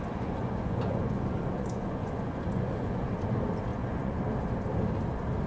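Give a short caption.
Steady sleep-aid noise track.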